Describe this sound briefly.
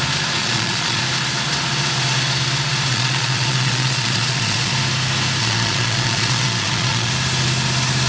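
Norfolk Southern EMD SD70ACe diesel locomotives, led by the Wabash heritage unit NS 1070, working hard up a grade with a deep, steady engine note.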